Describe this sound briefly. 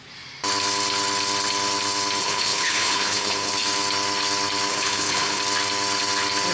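Goat milking machine running: a steady hum from its vacuum pump as the teat cups draw milk.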